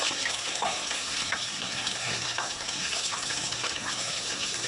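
Hot oil in a commercial deep fryer bubbling and sizzling as battered fish chunks are dropped in by hand, with many short crackles and pops over a steady hiss. A faint steady low hum runs underneath.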